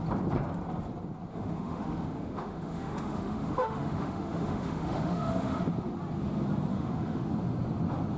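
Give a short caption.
UD Quester truck's diesel engine heard from inside the cab, pulling at low speed as the truck drives up onto a ferry's vehicle deck, its pitch rising and falling with the throttle.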